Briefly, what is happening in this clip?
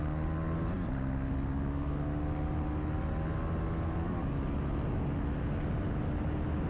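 KTM Duke 390 single-cylinder engine under a hard ride, revving up and shifting up through the gears several times, with steadier stretches between the pulls.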